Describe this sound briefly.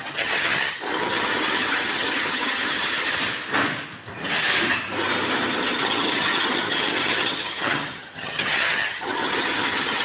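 Automatic single-wire chain-link mesh weaving machine running.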